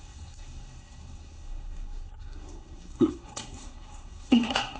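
Water poured from a glass into a kadhai of chopped tomatoes, splashing onto them, followed by two short, sharp sounds about three and four and a half seconds in.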